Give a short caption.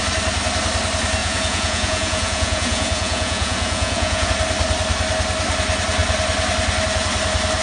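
Band-saw resaw machine running steadily while mahogany planks are fed through its blade: a continuous machine drone with a low, fast-pulsing rumble and a steady mid-pitched hum.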